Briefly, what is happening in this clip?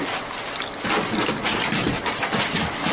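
English bulldog puppies lapping and smacking at soft food in a shared pan, with crackly rustling of shredded-paper bedding under their feet.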